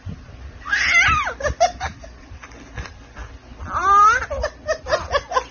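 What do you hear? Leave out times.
Baby laughing and squealing in about five short bursts, high-pitched and breathy.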